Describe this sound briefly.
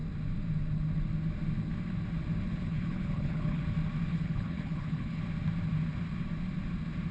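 Car driving at a steady pace: a constant engine drone with road and wind noise, picked up by a camera on the car's roof.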